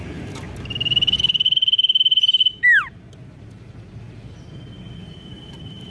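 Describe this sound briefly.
Sirtu (common iora) singing.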